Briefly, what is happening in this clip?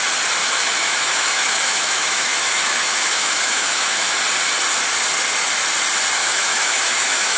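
High-pressure water jet from a Kärcher K2 Compact pressure washer hissing steadily as it blasts a concrete block wall.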